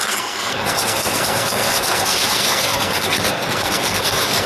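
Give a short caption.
Small bristle brush scrubbing wet, shampoo-lathered leather boot uppers in quick scratchy strokes.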